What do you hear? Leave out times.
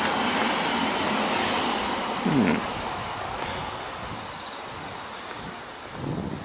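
Steady high drone of insects, with a motor vehicle passing along the street.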